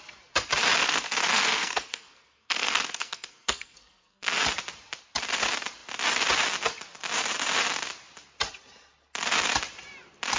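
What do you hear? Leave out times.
Handheld firework tubes firing upward one after another, about a dozen shots.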